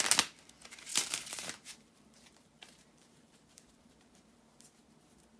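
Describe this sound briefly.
A deck of tarot cards being shuffled by hand.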